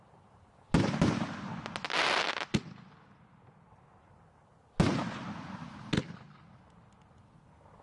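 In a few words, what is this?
fireworks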